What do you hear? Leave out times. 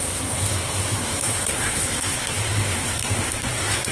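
Coffee pot of water on a hot wood-fired rocket stove, ticking and crackling with irregular sharp clicks as it comes up to just short of a boil, over a steady low hum.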